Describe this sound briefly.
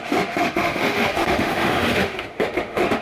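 Clear plastic packaging crinkling and rustling as parts are unwrapped and handled.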